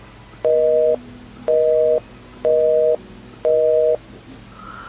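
Telephone busy tone after the call is cut off: a two-note beep, about half a second on and half a second off, repeating five times.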